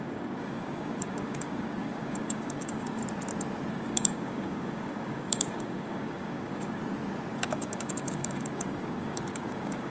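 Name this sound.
computer mouse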